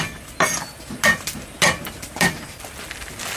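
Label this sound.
cleaver chopping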